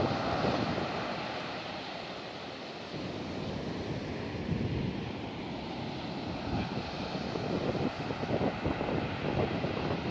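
Rough surf breaking and washing up a beach, with storm-driven waves larger than usual for this shore, and wind buffeting the microphone with a low rumble. The wash swells near the start, eases for a moment, then builds again.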